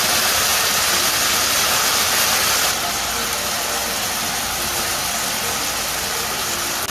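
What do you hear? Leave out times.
Cubed potatoes sizzling in soy sauce in a nonstick frying pan.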